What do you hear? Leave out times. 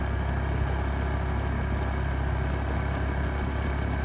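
Yamaha Grizzly 450 ATV's single-cylinder four-stroke engine running steadily while riding.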